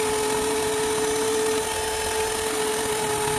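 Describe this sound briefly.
Stationary bandsaw running and cutting small wooden knife-handle scale blocks: a steady motor hum and whine with the hiss of the blade in the wood.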